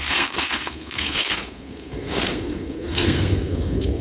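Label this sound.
footsteps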